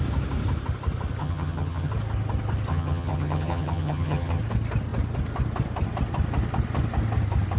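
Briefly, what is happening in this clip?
Single-cylinder diesel engine of a three-wheeled công nông farm truck chugging steadily in a fast, even beat as the truck drives slowly along a dirt track, hauling a load of soil.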